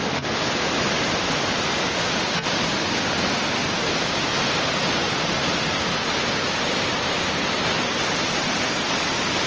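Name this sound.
waterfall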